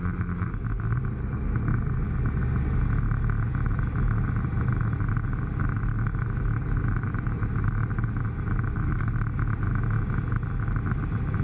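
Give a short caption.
Motorcycle engine running at a steady cruising speed, with wind and road noise on the microphone.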